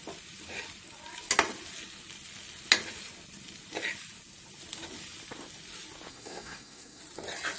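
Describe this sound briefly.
Noodles and egg frying in a kadai with a steady sizzle while being tossed with a metal fork and spoon, the utensils clacking sharply against the pan a few times.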